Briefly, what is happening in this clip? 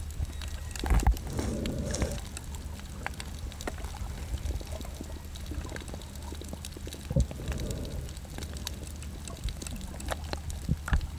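Muffled underwater sound of a snorkeler moving through the water, heard through a waterproof camera pouch: a steady low rumble with scattered sharp clicks and short bursts of bubbling, swishing water.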